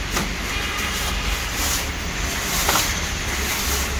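Steady low rumble of background noise with a few brief knocks and rustles as the large speaker box is handled during unboxing.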